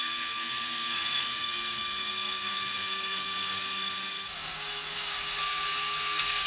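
Epilog Helix 75-watt laser cutter etching wood, with its exhaust vacuum and air assist pump running: a steady machine hum with many high whining tones. The sound changes abruptly from a lower rumble a moment in, and its tone shifts again about four and a half seconds in.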